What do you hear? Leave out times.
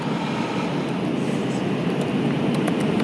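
Steady room hum with faint, scattered laptop keyboard clicks as someone types.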